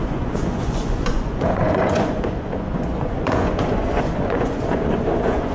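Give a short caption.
Plastic food containers handled on a refrigerator shelf.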